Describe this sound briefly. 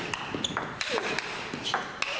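A long table tennis rally.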